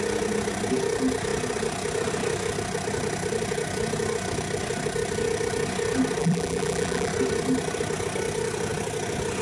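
Steady rasping buzz from computer speakers, with a few faint short blips. It is the crackle that comes through when the optical-to-AUX converter is plugged in but is not passing the Samsung TV's sound.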